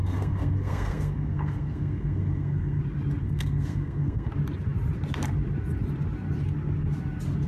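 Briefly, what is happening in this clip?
Scattered small clicks and crackles of a smashed iPhone 6 Plus and its loose parts being handled, over a steady low hum.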